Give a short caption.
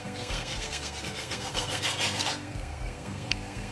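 Slotted spatula scraping and pressing a puran poli flatbread on a flat griddle (tawa).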